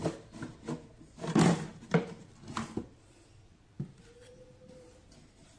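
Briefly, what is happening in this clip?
A thin plastic sheet and a PVC pipe handled on a worktop.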